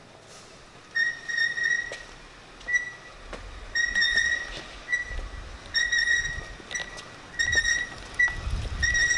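A hand-pushed Ford SVT Focus rolling on concrete: a high-pitched squeak from the wheels repeats roughly twice a second, alternating longer and shorter, from about a second in, over a low rumble of the tyres.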